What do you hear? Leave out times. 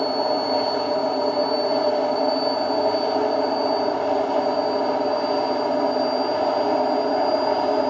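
Indesit IWD71251S washing machine drum spinning, with a steady rumble and a motor whine that rises slowly in pitch as the drum speeds up. The rumble is the drum bearings, which are starting to go.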